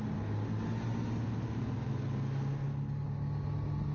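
Ski-Doo Skandic SWT snowmobile's Rotax 900 ACE three-cylinder four-stroke engine running steadily under way, heard from on the machine, its pitch rising a little about halfway through.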